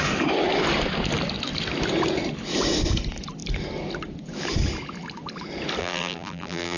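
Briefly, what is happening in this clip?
Hooked fish splashing at the surface while being played on a fly rod, in short separate bursts.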